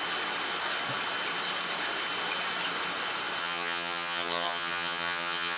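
Steady rushing noise, strongest in the upper range, with a thin steady high whistle.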